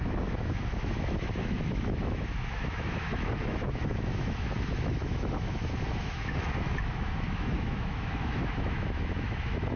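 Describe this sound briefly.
Steady wind noise rushing over the microphone of a bike-mounted action camera moving at about 28 mph.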